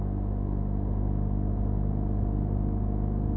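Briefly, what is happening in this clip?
Motorcycle engine and exhaust running steadily at cruising speed, heard from the rider's seat.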